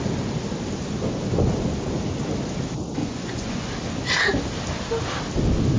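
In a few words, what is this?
thunderstorm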